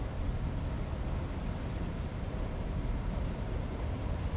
Chemin du Phare, Perros-Guirec, France - Heavy waves and Sea - distant rumble [Ploumanach]
à l'abri du vent entre 2 rochers. Le grondement des vagues au loin.
sheltered from the wind between 2 rocks. The roar of the waves in the distance.
April 2019.
Bretagne, France métropolitaine, France